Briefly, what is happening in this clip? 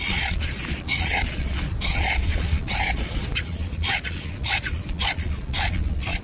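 Large black fabric shears cutting through linen fabric, each closing of the blades a crisp rasping snip.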